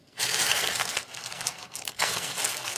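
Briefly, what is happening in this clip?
Pieces of rough opal clattering and clicking against each other and the tray as a hand rummages through the pile.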